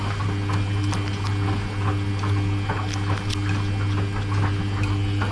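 Samsung front-loading washing machine tumbling laundry in water during its rinse cycle: a steady motor hum with small irregular clicks and splashes from the turning drum. The hum stops near the end.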